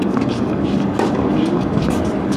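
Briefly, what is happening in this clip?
Tennis ball hit back and forth with rackets in a doubles rally.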